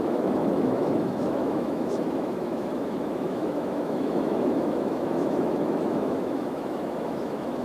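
Erupting La Palma volcano, its vent throwing up a lava fountain and making a steady, low rushing noise without breaks.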